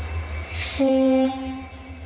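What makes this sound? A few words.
train horn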